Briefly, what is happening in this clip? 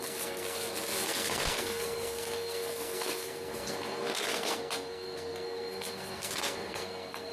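Upright vacuum cleaner running with a steady motor hum while its brushroll sucks up small pieces of cut cardboard from carpet.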